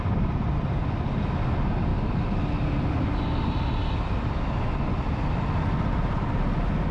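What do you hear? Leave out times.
Steady road and wind noise of a motorcycle ride through city traffic, with the engines of surrounding traffic running throughout. Two short higher-pitched sounds stand out briefly over it.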